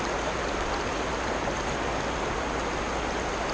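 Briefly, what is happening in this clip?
Steady rush of creek water running.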